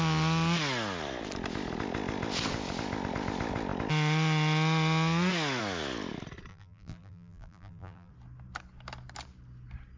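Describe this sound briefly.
Top-handle chainsaw cutting into a eucalyptus (swamp gum) trunk.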